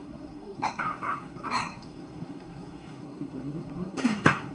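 Stainless steel cooking pot and its metal lid clinking: a few light clinks about half a second in, then a louder clatter near the end as the lid is set down on the pot's rim.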